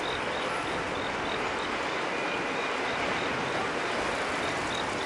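Steady hiss of rain and wet street noise, even and unbroken.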